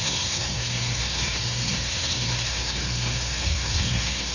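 Raw bacon strips sizzling steadily in a hot frying pan as more slices are laid in.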